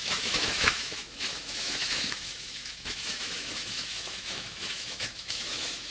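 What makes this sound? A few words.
bubble wrap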